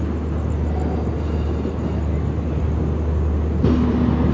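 Passenger train rolling slowly as it pulls out of a station, a steady low rumble heard from the open coach doorway. It grows a little louder near the end as the train picks up speed.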